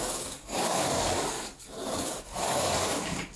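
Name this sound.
carpet rake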